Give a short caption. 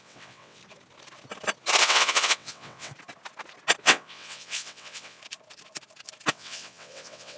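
Abrasive sandpaper strip being handled and flexed: scattered crinkles and light taps.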